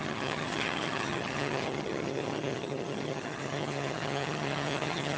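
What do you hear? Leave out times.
Ferry engine running steadily as the boat comes alongside a floating pontoon.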